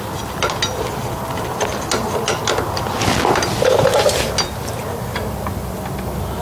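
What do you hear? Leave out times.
Scattered light clicks and taps of a motorcycle front brake caliper with new pads being worked back over the disc by hand, metal and pad backing plates knocking lightly.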